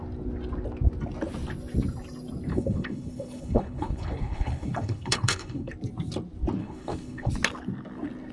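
Small waves lapping and slapping against an aluminium boat's hull, with scattered knocks and handling clicks over a low steady hum.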